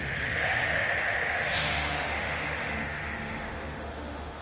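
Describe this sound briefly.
Steady hiss over a low rumble.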